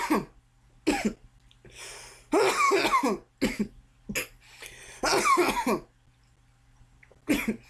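A man coughing in a fit: about seven harsh coughs spread over several seconds, some longer and some short, with brief pauses between them.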